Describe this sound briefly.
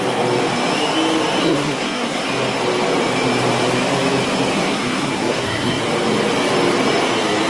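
Miele S7510 bagged upright vacuum cleaner running steadily as it is pushed back and forth over carpet, its pitch wavering slightly.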